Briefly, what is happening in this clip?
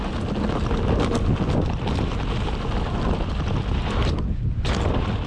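Mountain bike descending a rough dirt trail: wind buffeting the rider's camera microphone over the rumble of tyres on dirt and rocks.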